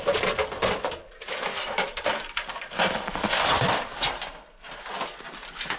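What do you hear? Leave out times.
Thin metal panels of a folding camp-stove firebox clinking, rattling and knocking as it is unfolded and assembled by hand: a string of irregular clicks and clanks.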